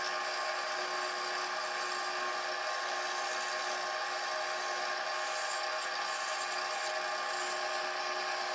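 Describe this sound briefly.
Wood lathe motor running at a steady pitch, with a hand-held pad rubbing against the spinning spalted cherry goblet as it is sanded or finished.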